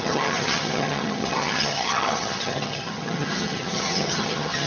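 Indistinct room noise: faint murmuring voices with scattered small clicks and rustles.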